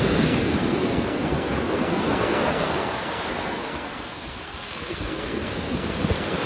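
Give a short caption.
Surf breaking and washing up a sandy beach.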